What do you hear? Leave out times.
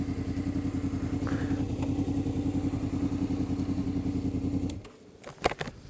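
Honda VFR800's V4 engine running at low speed as the motorcycle is ridden slowly and turned around.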